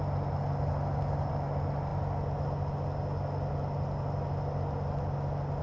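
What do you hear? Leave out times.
Cockpit noise of a light aircraft in cruise: the Corvair 3.0 air-cooled flat-six and propeller drone steadily, with airflow hiss and a thin, steady high whine over the top.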